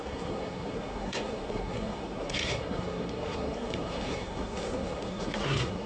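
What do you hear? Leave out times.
Craft supplies being handled and set down on a work table: four short knocks and clatters.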